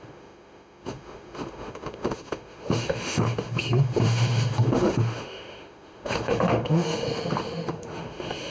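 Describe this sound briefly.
Hands opening a cardboard product box.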